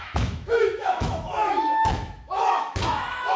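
Māori haka: a group of performers chanting and shouting in unison in a fierce, rhythmic call. Sharp slaps of hands on thighs and chest and stamps of feet keep the beat, landing every half-second to second.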